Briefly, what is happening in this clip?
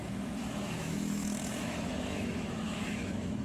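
Vehicle engine and road noise while travelling: a steady low engine note that drifts gently up and down in pitch.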